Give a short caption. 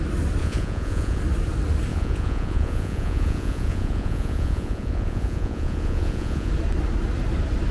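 Steady city street ambience dominated by a low rumble of road traffic.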